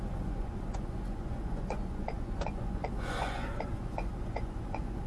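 Car's turn-signal indicator clicking steadily inside the cabin, about two to three clicks a second, starting about half a second in, over a low steady cabin rumble as the car stops at a stop sign. A short hiss comes briefly near the middle.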